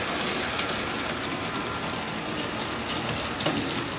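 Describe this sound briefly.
HO scale model train running on its track: a steady rolling, clicking rattle of small wheels over the rails with a faint steady whine.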